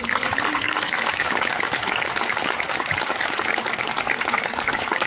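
Audience applauding: many hands clapping at once. It breaks out suddenly and holds steady.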